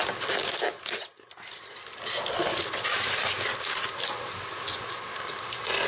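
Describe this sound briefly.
Polystyrene foam shipping box being opened by hand: tape peeled off and the foam lid worked loose and lifted away, with crinkling and tearing sounds and scattered clicks.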